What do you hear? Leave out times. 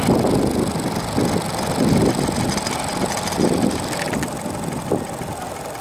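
Wind buffeting the microphone in uneven low gusts, over a steady background hiss.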